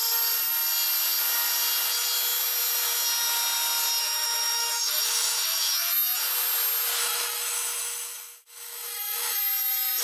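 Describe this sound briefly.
Biltema wood router serving as the spindle of a homemade CNC mill, running at high speed with a steady whine while its small bit grinds into the wood of a sign and throws out chips.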